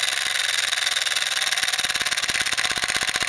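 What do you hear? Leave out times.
S.E.L. 1520 Minor toy steam engine running fast, its exhaust beats so quick they blur into a steady chuff.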